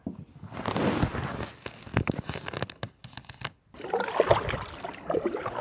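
Water sloshing and splashing at the surface close to a camera at the waterline, with a few sharp splashes from kayak paddle strokes. It cuts off abruptly just before four seconds in and gives way to a different outdoor background sound.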